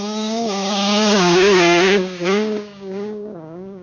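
Yamaha YZ125 125cc single-cylinder two-stroke motocross engine running hard at high revs, its pitch held nearly steady and loudest about a second or two in. The throttle is briefly chopped just after two seconds and again near three seconds, then opened back up.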